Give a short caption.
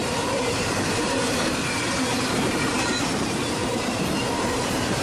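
Norfolk Southern double-stack intermodal freight train rolling steadily past, a loud, even rumble of well-car wheels on rail with thin steady ringing tones over it.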